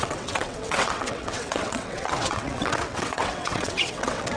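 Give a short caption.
Paddleball rally: repeated sharp knocks of solid paddles striking the ball and the ball hitting the wall, with players' footsteps, under voices talking in the background.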